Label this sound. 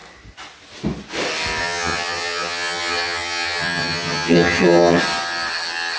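pet clippers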